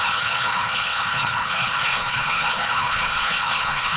Sound effects > Objects / House appliances
WATRPlmb-Samsung Galaxy Smartphone, CU Toilet Flush, Air Tank Fill 01 Nicholas Judy TDC
A toilet flushing.
air-tank, fill